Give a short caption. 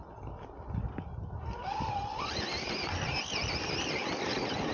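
Axial SCX10 Pro RC rock crawler's electric motor and geared drivetrain whining in throttle bursts, rising in pitch as it pulls, with its tyres scraping and crunching over rock and dirt.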